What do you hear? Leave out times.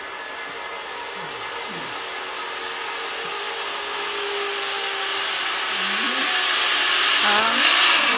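Zipline trolley rolling down a steel cable carrying a rider in a prone harness.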